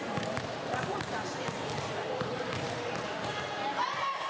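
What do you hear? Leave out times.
Many overlapping voices of children and adults chattering in a large sports hall, with a handball bounced on the hall floor now and then.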